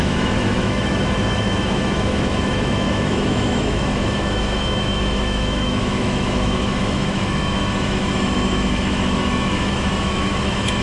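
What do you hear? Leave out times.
Bell 429 helicopter in flight, heard from inside the cabin: a steady turbine whine over rotor and engine drone.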